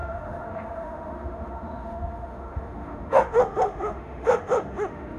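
A dog barking: a quick run of about eight short barks in two or three bunches, beginning about halfway through.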